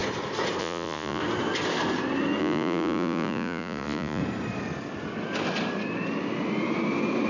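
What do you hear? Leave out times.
Peterbilt 320 garbage truck with an Amrep automated side-loader arm working curbside carts: the engine runs loud and steady.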